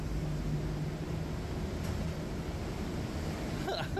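Steady rush of wind and churned sea water along a moving ship's hull, with a low steady engine hum. A voice is briefly heard near the end.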